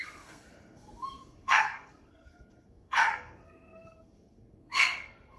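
A dog barking sharply and repeatedly at a deer it is facing off with, a bark about every second and a half.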